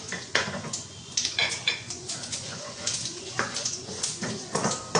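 A spatula stirs chana dal, mustard seeds and cumin through sizzling oil in a non-stick wok. Frequent sharp, irregular scrapes and ticks sound against the pan. This is the tempering stage of the dish.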